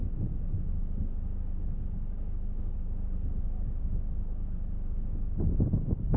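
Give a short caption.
Jeep Wrangler's engine running steadily at low revs as it drives a sandy track.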